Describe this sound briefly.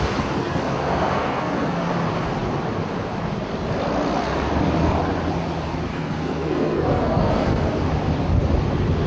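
Steady rushing noise, like wind buffeting the microphone.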